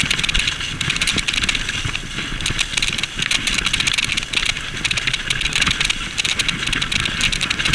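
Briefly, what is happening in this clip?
Mountain bike descending a rough dirt trail at speed: tyres running over dirt and roots, with many short rattles and clatters from the chain and frame over the bumps.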